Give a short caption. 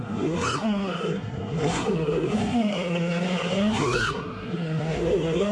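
FPV quadcopter's brushless motors and propellers whining, the pitch swooping sharply up and back down with each throttle punch and settling to a steady hum between them.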